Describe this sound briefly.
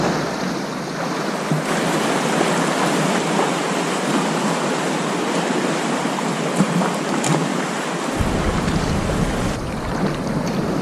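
Sea swell washing and lapping against rock around a sea kayak, a steady wash of water, with wind buffeting the microphone now and then.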